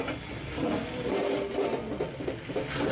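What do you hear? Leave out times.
Potato and brinjal frying in a kadai with a steady sizzle, a spatula stirring and scraping them against the pan.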